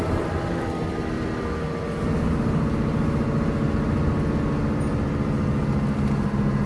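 Car engine running as the car drives through a hairpin bend on a narrow mountain road; about two seconds in, the engine note steps up and gets a little louder.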